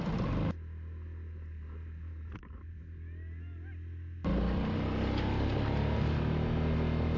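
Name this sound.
outboard motor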